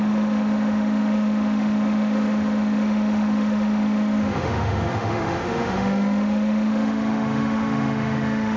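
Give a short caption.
Airboat engine and propeller running loud under way.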